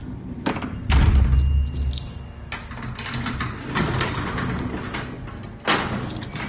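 A door and metal gate being worked with keys: keys jangling, latch and lock clicks, and a heavy thud of a door shutting about a second in, with another sharp metallic clack near the end.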